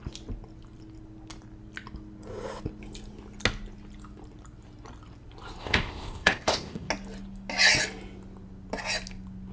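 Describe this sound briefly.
Metal fork clinking and scraping on the surface of an electric griddle as noodles and sloppy joe meat are gathered up, in sharp irregular clicks, with chewing in between.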